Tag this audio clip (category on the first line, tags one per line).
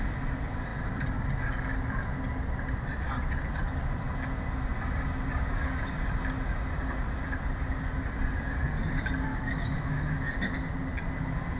Soundscapes > Nature
alice-holt-forest
Dendrophone
field-recording
natural-soundscape
sound-installation
soundscape
phenological-recording
data-to-sound
raspberry-pi